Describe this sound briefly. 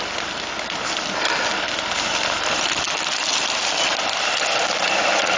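A Mercedes 190 saloon rolling slowly closer over a dry-grass track: dry grass and twigs crunching and crackling under it, with scattered sharp clicks, getting gradually louder.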